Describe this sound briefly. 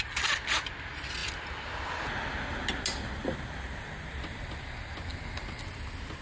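Short bursts of metal clatter from hand tools on a car wheel.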